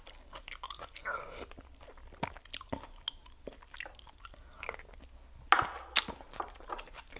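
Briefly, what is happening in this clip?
Close-miked chewing and biting as a person eats stir-fried frog meat and okra: irregular crunches and mouth clicks.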